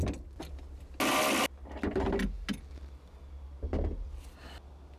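Knocks and clunks of a car battery being handled and set into its tray, with a half-second whir of a small motor about a second in and another knock near the end.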